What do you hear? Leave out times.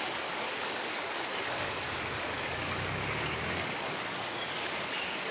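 Brahmaputra floodwater rushing fast over a road, a steady churning wash of turbulent water.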